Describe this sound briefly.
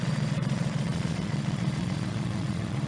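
Cummins diesel engine of a 2009 Freightliner Business Class M2 dump truck idling steadily.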